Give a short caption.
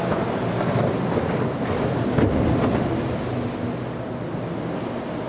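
Waves breaking and rushing through a rough inlet, with wind buffeting the microphone and the low, steady drone of boat outboard engines underneath.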